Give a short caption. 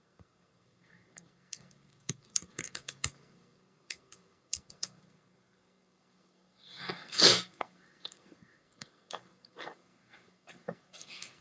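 Light keystrokes on a computer keyboard in scattered runs.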